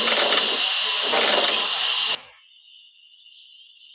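Sawmill band saw running, a loud hissing noise that cuts off suddenly about two and a half seconds in, leaving only a faint hiss.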